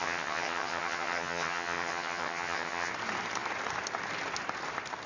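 Theatre audience applauding: dense, steady clapping that tapers slightly near the end.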